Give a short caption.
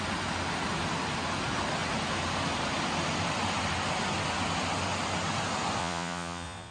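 Fast-flowing stream rushing over rocks.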